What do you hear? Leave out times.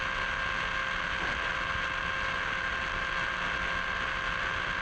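Electric motor and propeller of a Blitz RC Super Skysurfer model plane in flight, a steady whine at constant pitch over the rush of the airflow past the onboard camera.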